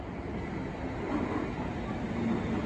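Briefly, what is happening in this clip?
Cologne light-rail train pulling into an underground station: the rumble of its wheels on the rails grows louder as it approaches and passes close by.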